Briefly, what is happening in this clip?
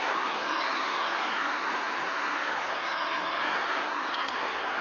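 Steady rushing outdoor street ambience at a tram stop, an even hiss with no distinct events.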